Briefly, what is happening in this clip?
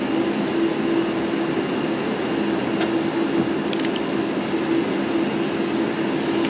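Inside the cabin of a Boeing 747-8i as it taxis: the steady hum of its GEnx-2B engines at idle, with a strong even drone and a few faint knocks.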